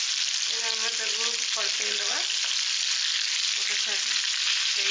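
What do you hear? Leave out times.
Marinated rohu fish pieces frying in hot mustard oil, a loud, steady sizzle.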